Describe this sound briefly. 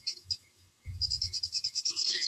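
Felt tip of an alcohol marker (the Stampin' Blends color lifter) being stroked quickly back and forth over cardstock, a faint, rapid scratching. It is blending out and lightening freshly laid grey shading.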